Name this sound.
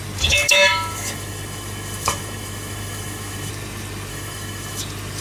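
metal clang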